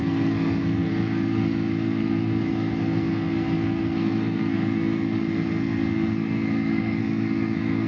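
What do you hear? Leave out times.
Boeing 747-400's four jet engines and the airflow past the fuselage, heard inside the passenger cabin as a steady drone while the airliner climbs after takeoff. Several steady low hums sit under the rushing noise, with a thin high whine above.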